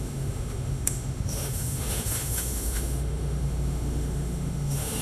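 Sewing machine motor humming steadily while fabric is shifted and rustled under the presser foot. A single sharp click comes about half a second in, and the hiss grows louder near the end.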